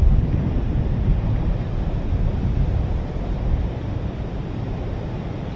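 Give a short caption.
Wind buffeting the microphone.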